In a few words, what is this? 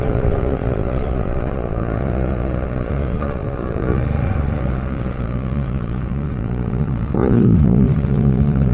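motorcycle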